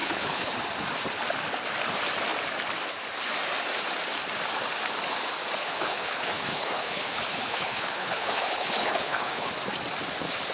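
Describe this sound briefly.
Bow wave of a sailboat under way.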